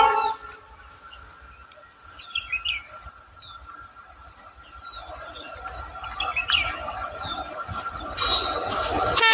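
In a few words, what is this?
train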